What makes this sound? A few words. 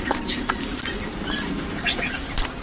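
desoldering pump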